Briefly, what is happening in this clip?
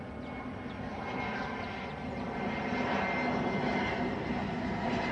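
Boeing 737-300 airliner's CFM56-3 turbofan engines on landing approach.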